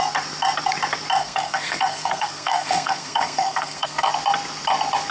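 Mechanical pendulum clock movement ticking steadily, its escapement clicks picked up close-up by a clip-on pickup so each tick is sharp and loud.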